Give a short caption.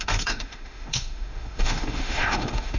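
Scattered sharp clicks and knocks of plastic interior trim and a wiring connector being handled as a C5 Corvette's cigarette-lighter plug is unhooked and the center-console bezel worked loose.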